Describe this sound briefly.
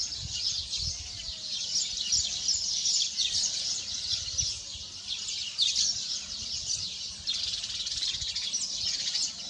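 Dense, continuous chorus of high-pitched bird chirping.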